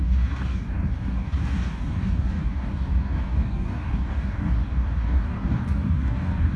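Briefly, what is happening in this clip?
Freight train of tank cars and covered hopper cars rolling steadily past: a continuous low rumble of wheels on rail.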